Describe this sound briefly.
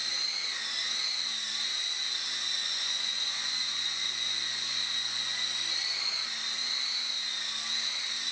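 E-sky Lama coaxial RC helicopter's twin electric motors and gears whining steadily as it flies.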